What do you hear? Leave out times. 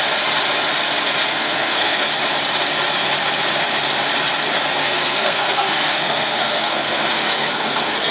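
Eschlböck Biber 78 crane-fed wood chipper chipping logs under load: a loud, steady mix of engine and chipping noise.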